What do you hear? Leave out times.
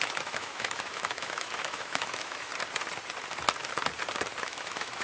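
Steady rain pattering on an umbrella canopy: a dense, even stream of fine drop ticks with no let-up.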